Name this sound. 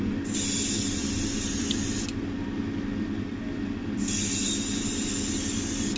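paint spray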